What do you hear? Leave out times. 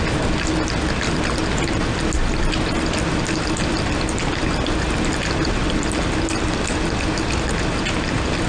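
Thin stream of water trickling from a bathroom sink faucet while a cat laps at it, with faint small ticks throughout over a steady low hum.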